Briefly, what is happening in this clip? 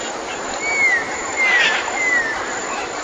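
Birds chirping and calling in short, repeated notes, with a few brief scratchy noises mixed in.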